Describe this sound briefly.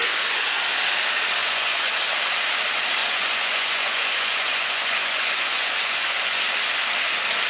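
Pieces of coconut rat meat, just put into a hot pan of oil, sizzling and frying.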